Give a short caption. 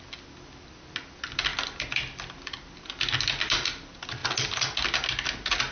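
Typing on a computer keyboard.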